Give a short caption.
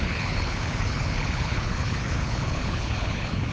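Steady road traffic on a wet road: engines and tyres of passing motorcycles, cars and auto-rickshaws.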